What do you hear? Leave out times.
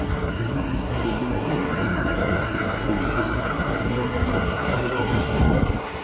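New York City Subway train running through the station, with steady rail noise throughout.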